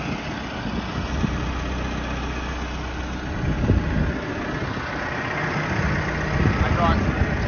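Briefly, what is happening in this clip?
Deutz diesel engine of a Genie GTH-5519 telehandler idling steadily with the engine bay open.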